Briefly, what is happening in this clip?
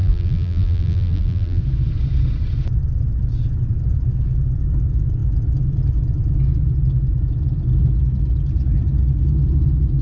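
Steady low rumble of a car driving slowly, heard from inside the cabin: engine and road noise.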